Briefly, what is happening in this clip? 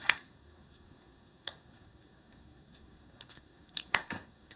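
A spatula scraping and tapping against the side of a container while scooping sticky sourdough starter: a few short scrapes and clicks.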